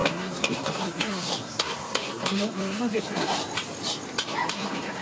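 A long metal spatula scrapes and knocks irregularly against a large wok as egg bhurji is stirred, over steady sizzling of frying food. A faint low wavering hum runs underneath.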